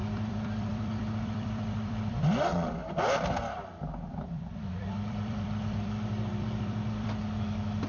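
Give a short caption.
Lamborghini Aventador SVJ's V12 with a Ryft aftermarket exhaust, loud.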